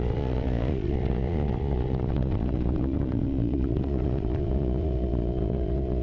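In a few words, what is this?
motorcycle engine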